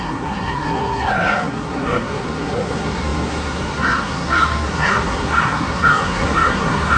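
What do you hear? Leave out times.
Domestic cat giving several soft, bending meows while watching birds through a window.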